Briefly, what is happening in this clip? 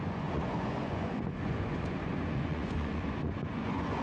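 Steady road noise heard from inside a moving vehicle: tyre and engine rumble with wind rush.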